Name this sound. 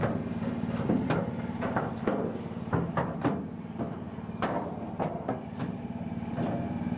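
engine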